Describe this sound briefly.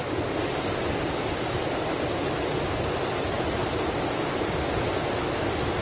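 Ocean surf breaking on a rocky shore: a loud, steady rush of waves.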